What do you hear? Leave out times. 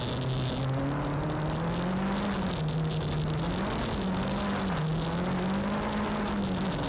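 Renault Clio 1.8 16v's four-cylinder engine, heard from inside the stripped cabin, revving up and down repeatedly as the car is driven hard on loose dirt.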